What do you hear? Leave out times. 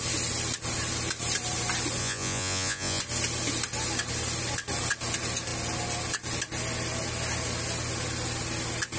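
Noodles stir-frying in a large wok over a gas burner: a steady roar from the burner and the frying, with the metal spatula scraping against the wok.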